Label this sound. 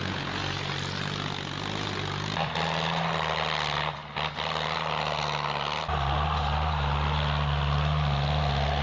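tractor engine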